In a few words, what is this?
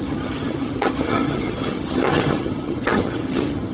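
clicks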